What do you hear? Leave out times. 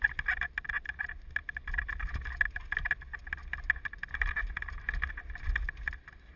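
Mountain bike riding a rough dirt trail, heard from a camera mounted on the bike.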